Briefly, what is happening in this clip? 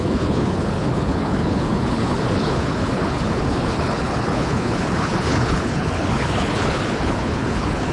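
Ocean surf breaking and washing over shore rocks: a steady rush that swells as waves break, with wind rumbling on the microphone.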